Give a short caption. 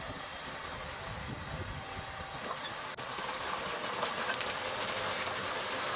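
Tipper truck with a Fliegl body running as its hydraulic bed tips and dumps a load of earth and stones.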